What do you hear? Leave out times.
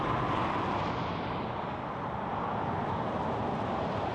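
Amtrak Vermonter passenger train going by.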